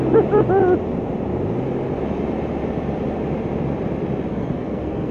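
1999 BMW R1100RT's boxer twin running steadily at a highway cruise of about 70 mph, its pitch held level, under a haze of wind and road noise.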